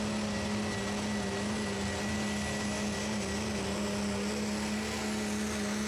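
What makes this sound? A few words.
diesel truck engine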